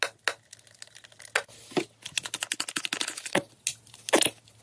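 Plastic hand-soap bottles handled over a small glass bowl, shaken, squeezed and pumped to get thick soap out. Scattered sharp clicks and taps, with a stretch of faint crackle in the middle, over a faint steady hum.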